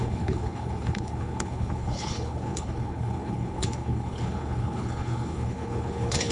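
Scattered faint clicks and light taps from small fly-tying tools being handled at the vise while the thread is whip-finished, over a steady low hum.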